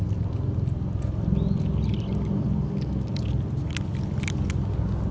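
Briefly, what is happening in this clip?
Cats crunching dry kibble, with a few sharp crunches scattered through, over a steady low rumble.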